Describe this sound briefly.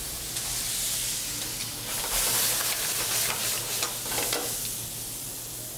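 Food sizzling and frying in sauté pans on a gas range while a pan is flambéed, the sizzle swelling and fading in waves. Sharp clinks of metal utensils against the pans come now and then.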